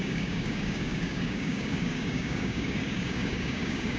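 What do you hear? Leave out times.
Freight train of blue open-top gondola wagons rolling past.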